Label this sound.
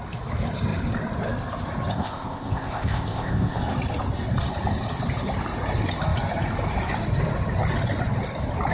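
fountain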